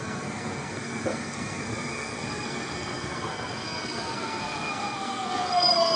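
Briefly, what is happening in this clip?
JR West 521 series electric train pulling in and braking: its inverter-driven traction motors whine in several tones that fall steadily in pitch as it slows.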